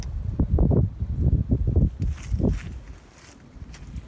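Wind buffeting the microphone in uneven low rumbles, with a few soft thumps. It dies down near the end.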